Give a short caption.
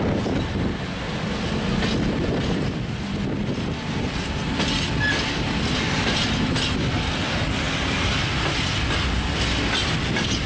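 Long train of high-sided open freight wagons rolling past close by: a steady loud rumble with wheels clicking and clattering over rail joints throughout. A faint wheel squeal rises in places.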